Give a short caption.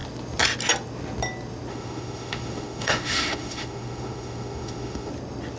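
Chef's knife chopping raw shrimp on a plastic cutting board: faint, sharp taps of the blade striking the board at an irregular pace, in small clusters with pauses between.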